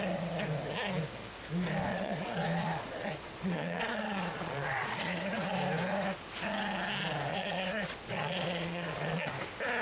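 Shetland sheepdog growling in repeated bursts while tugging on a toy: a play growl.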